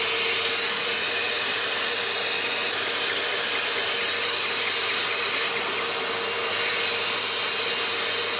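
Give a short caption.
Vacuum cleaner motor running steadily with a whine, its nozzle held on the power-steering reservoir so the suction stops fluid spilling while the valve is out.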